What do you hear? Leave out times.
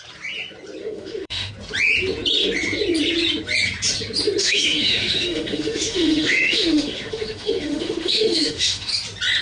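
Fantail pigeons cooing over and over in low, rolling phrases, with high chirps from other birds mixed in and now and then a flutter of wings.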